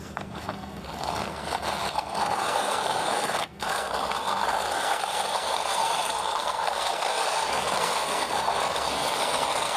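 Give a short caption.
Plastic toy car wheels rolling and scraping on a rough concrete ledge as the car is pushed by hand.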